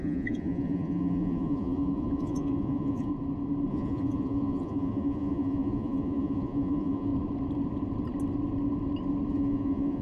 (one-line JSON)
{"title": "at the edge, mariborski otok, river drava - glass bowl", "date": "2014-05-09 19:03:00", "latitude": "46.57", "longitude": "15.61", "altitude": "260", "timezone": "Europe/Ljubljana"}